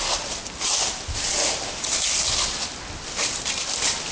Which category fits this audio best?
Sound effects > Human sounds and actions